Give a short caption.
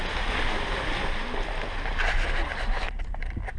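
Vehicle driving through a flooded woods road: a loud, rushing noise of water splashing under the wheels and wind buffeting an outside-mounted microphone.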